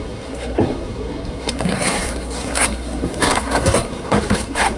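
Mandaçaia stingless bees (Melipona quadrifasciata) buzzing in their opened hive box, a faint steady hum, with irregular crackles and clicks of the plastic sheet being peeled back off the colony.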